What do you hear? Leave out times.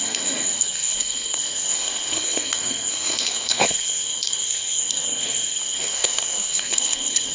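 Steady chorus of insects holding two high, even tones.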